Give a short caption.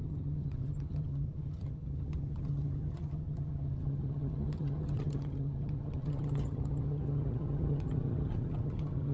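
Fiat Multipla's engine and tyre noise heard inside the cabin while driving on a wet road.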